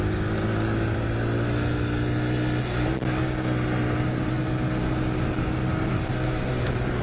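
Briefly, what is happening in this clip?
Honda quad bike's single-cylinder four-stroke engine running at a steady cruising speed under way on a dirt track.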